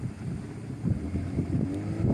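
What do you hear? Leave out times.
Outboard motor of a wooden river longboat running under way.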